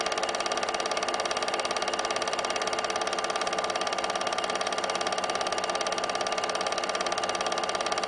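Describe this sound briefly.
8mm film projector running: a steady mechanical whir with several fixed tones, unchanging throughout.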